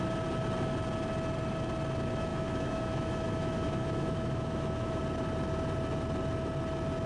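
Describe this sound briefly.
Helicopter in flight: steady drone of the engine and rotor with a constant high whine over a low rumble.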